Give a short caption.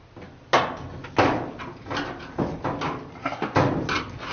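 Hand-tool work on an electric dryer's power terminal block: a screwdriver, terminal screws and wire ring terminals clicking, scraping and knocking irregularly against the sheet-metal back panel as the power cord's wires are fastened.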